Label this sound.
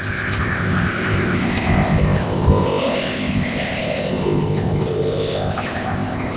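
car engine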